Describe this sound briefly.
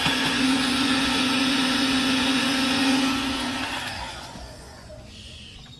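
Handheld electric heat gun running with a steady whir and hum.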